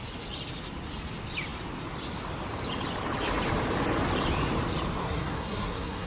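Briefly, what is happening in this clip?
Island nature ambience.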